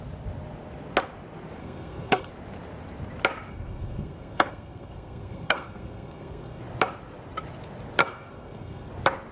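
Steady, rhythmic blows of a tool striking wood, about one a second: ten sharp strikes, with a lighter tap between two of them.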